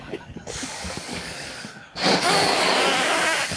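A person blowing hard into a rubber balloon to inflate it: a faint breathy hiss at first, then about two seconds in a loud, long rush of breath.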